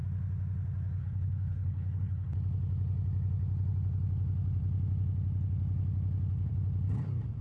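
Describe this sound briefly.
Honda VFR800X Crossrunner's V4 engine idling steadily.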